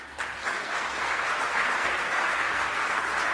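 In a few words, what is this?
audience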